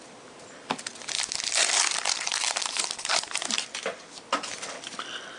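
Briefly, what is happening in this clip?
Foil wrapper of a 2011 Topps Allen & Ginter baseball card pack being torn open and crumpled by hand: a short burst of crinkling, a pause.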